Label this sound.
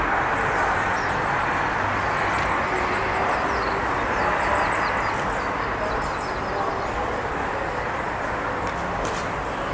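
birds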